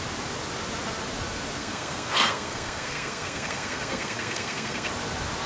Lough gur, Co. Limerick, Ireland - Carraig Aille forts ring forts
Two ring forts dating to the 8th-11th Centuries. Dwellings have been found both within and out of the ring forts, and Bronze Age, Iron Age, and Stone Age tools were also discovered, along with jewelry and bone implements.
Today, this was the first place we found that was dominated by the natural soundscape.
Munster, Republic of Ireland, 18 July 2013, 13:30